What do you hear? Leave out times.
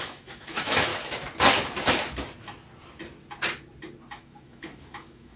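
Antique Ingraham gingerbread kitchen clock's pendulum movement ticking.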